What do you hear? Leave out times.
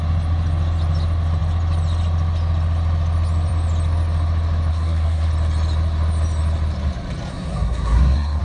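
Komatsu D53A crawler bulldozer's diesel engine running steadily under load as the dozer pushes earth with its blade.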